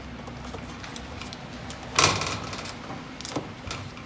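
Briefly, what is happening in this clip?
Bengal cat shifting about inside a wire pet cage with a plastic tray.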